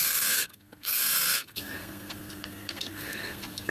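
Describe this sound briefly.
Metal parts of a small lathe (cast bed, spindle and brackets) handled and set down on a steel plate: scattered clinks, knocks and scrapes of metal on metal over a faint steady hum.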